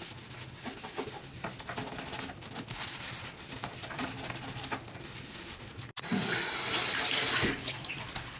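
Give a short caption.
Bathroom sink being cleaned: a sponge scrubbing the basin and tap water running into it. It comes as a string of short clips that cut off abruptly.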